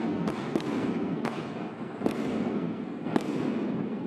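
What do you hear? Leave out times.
A 28-shot consumer firework cake of 38 mm and 48 mm shells firing its last shots.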